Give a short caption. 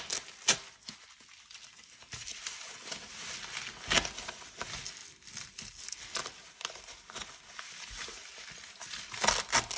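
Handling noise from a helmet cover's Velcro strips being pressed and pulled under the helmet pads, with crinkling rustle from the helmet shifting on bubble wrap.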